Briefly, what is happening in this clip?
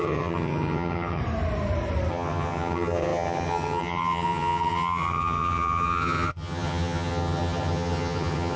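An emergency vehicle's siren wailing in slow up-and-down sweeps over steady street traffic.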